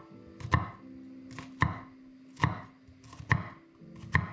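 Chef's knife slicing a red onion and striking a bamboo cutting board: six even chops, a little under a second apart.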